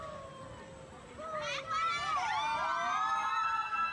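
Several riders on a chain swing carousel screaming in long, held, overlapping cries, with more voices joining about one and a half seconds in and the sound growing louder.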